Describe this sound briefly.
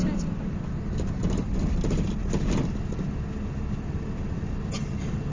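Steady engine and road noise inside a moving bus.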